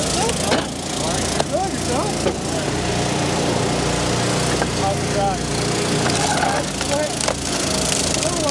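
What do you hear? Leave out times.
Eastonmade hydraulic wood splitter's engine running steadily under load while the ram drives logs through the splitting wedge. The wood cracks sharply several times as it splits, and the split pieces clatter onto the pile.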